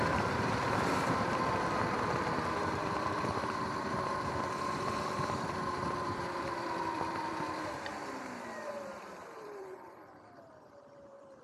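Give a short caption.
Electric dirt bike's motor whining under riding, with wind rushing over the microphone.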